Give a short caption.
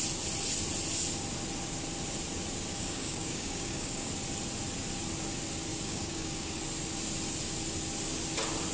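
Steady machine-shop hum from running machinery.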